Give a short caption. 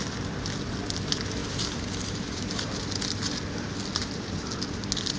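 Hedgehogs shuffling and moving in dry leaf litter: irregular, crisp rustling and crackling that comes in short clusters, over a faint steady hum.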